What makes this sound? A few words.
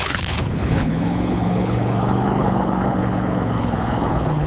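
truck engine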